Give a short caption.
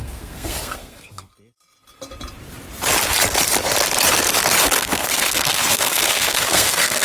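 Hot drink poured from a vacuum flask into a stainless steel camping mug. After a short silent gap, a loud, continuous crackling rustle starts as a nylon jacket sleeve passes close over the microphone.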